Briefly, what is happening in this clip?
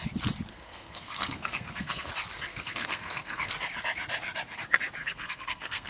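French bulldog panting, a continuous run of quick, noisy breaths.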